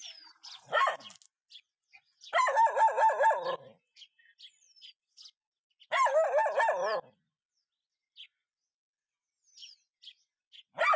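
A young tan dog barking in five bouts of quick, high barks separated by pauses of a few seconds, the longest run about a second and a half. Faint bird chirps sound in the pauses.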